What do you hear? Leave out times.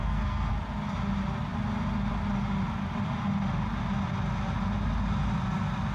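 Self-propelled forage harvester and the tractor alongside it running steadily at work while the harvester lifts a grass swath and blows chopped silage into the trailer. It makes a steady engine drone with a constant low hum.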